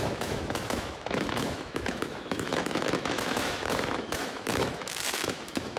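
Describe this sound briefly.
Fireworks and firecrackers going off continuously, many sharp bangs and crackles overlapping with no pause.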